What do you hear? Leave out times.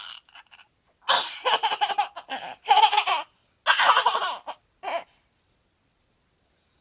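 Young girl laughing hard.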